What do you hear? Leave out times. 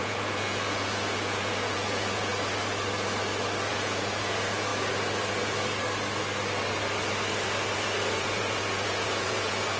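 Handheld hair dryer blowing steadily on hair worked over a round brush: a constant rush of air over a low motor hum.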